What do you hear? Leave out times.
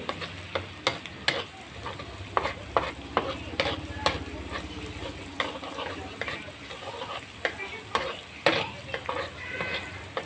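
Minced garlic sizzling in hot oil in a wok, while a long-handled metal spatula scrapes and clacks against the pan in quick, irregular strokes.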